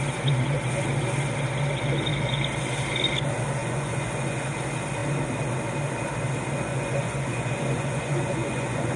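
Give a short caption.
Manual metal lathe running and boring out the centre of a metal billet: a steady motor hum under the hiss of the cutting tool, with a thin high whine and a few faint ticks.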